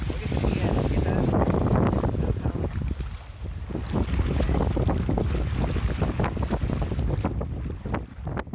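Wind buffeting the microphone: a loud low rumble with crackle that gusts up and down, then cuts off abruptly.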